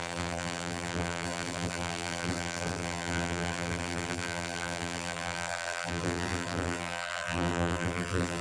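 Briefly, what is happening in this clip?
Radial drilling machine running while drilling a long steel pipe: a steady mechanical drone with a faint high whine.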